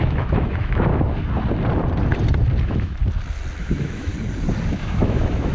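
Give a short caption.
Heavy wind buffeting on the microphone of a mountain bike's onboard camera, mixed with tyres rumbling over dirt and gravel and short knocks and rattles as the bike hits bumps.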